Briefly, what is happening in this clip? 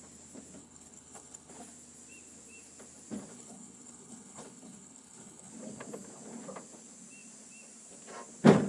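Scattered sharp knocks and clicks over a quiet background.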